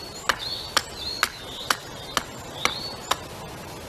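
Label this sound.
axe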